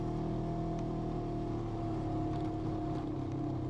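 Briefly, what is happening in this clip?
ATV engine running continuously as the vehicle drives, its pitch rising and falling with the throttle.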